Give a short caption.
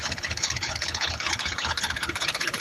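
An engine running steadily with a fast, even rattle and a low rumble.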